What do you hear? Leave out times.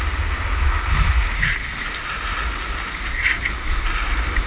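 A snowboard sliding and carving over snow, with wind buffeting the camera microphone as a low rumble.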